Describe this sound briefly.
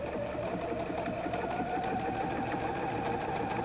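Husqvarna Viking Platinum 770 computerised sewing machine sewing a programmed line of lettering.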